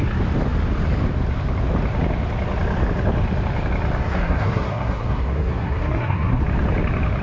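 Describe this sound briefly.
Wind buffeting the microphone over the steady low rumble of a large ship under way and the rush of water along its hull.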